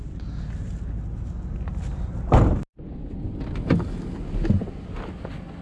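A vacuum cleaner being loaded into the back of a van: a loud thump about two and a half seconds in, then a few lighter knocks, over a steady low rumble.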